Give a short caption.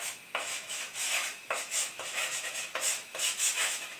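Chalk writing on a blackboard: a quiet run of short, irregular scratching strokes with light taps as the letters are formed.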